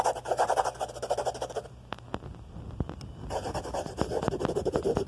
Sound effects > Other
Pen writing on a piece of paper.